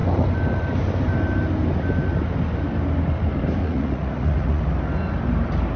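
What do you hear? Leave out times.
Heavy diesel dump truck engines running in a quarry.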